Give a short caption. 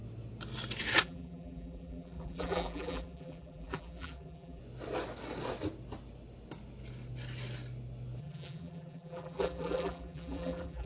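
Steel mason's trowel scraping and slapping mortar onto the top edges of a concrete block, about a dozen irregular strokes over a steady low hum.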